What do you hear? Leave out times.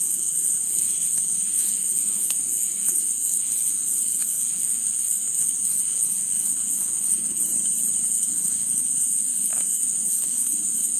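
Crickets chirping in a steady, high-pitched chorus with a fast pulsing trill.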